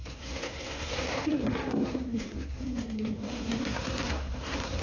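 Paper and plastic wrapping crinkling and rustling as a wrapped orchid plant is handled and unwrapped, with a sharp crackle about two seconds in. A low cooing sound wavers in the middle, from about one and a half to four seconds.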